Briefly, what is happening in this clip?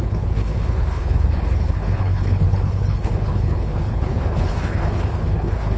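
Scania DC9 five-cylinder diesel of an Alexander Dennis Enviro 400 double-decker bus pulling along the road, heard inside the upper deck as a steady low engine drone mixed with road noise.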